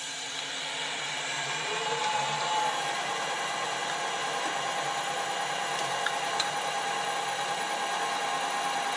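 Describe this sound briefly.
Colchester Bantam metal lathe starting up.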